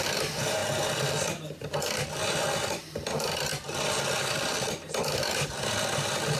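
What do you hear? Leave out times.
GPO 746 rotary telephone dial being turned and whirring back again and again as a number is dialled, each digit a short mechanical run with brief pauses between digits.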